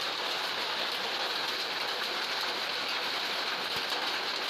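Heavy rain mixed with small hail falling on muddy ground and puddles: a steady hiss with many sharp ticks of single strikes.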